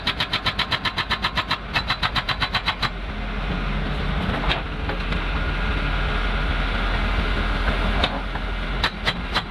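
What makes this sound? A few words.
hydraulic breaker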